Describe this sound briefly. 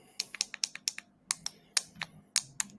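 Typing on a computer keyboard: quick, irregular keystrokes in short runs with brief pauses between them, entering a login password.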